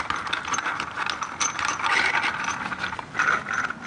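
Gloved hands screwing a slide hammer onto a bearing-puller adapter: a quick, irregular string of small metal clicks and scrapes.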